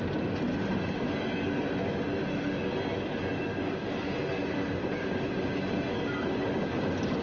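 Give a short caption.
Empty CSX coal train's hopper cars rolling steadily past close by, the wheels rumbling and clattering on the rails, with a faint high squeal from the wheels.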